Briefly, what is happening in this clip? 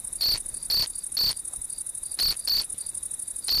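Cricket chirping.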